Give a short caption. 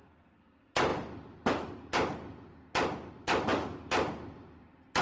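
Pistol shots echoing in an indoor range, about ten in all.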